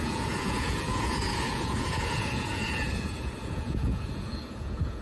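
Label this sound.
train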